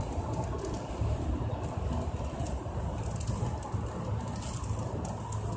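Road and engine noise inside a moving car's cabin at highway speed: a steady low rumble, with a few faint clicks and rustles on top.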